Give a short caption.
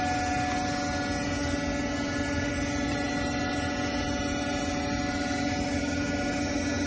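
Steady electric hum of a hydraulic cutting press's motor and pump idling, several steady tones with no cutting strokes.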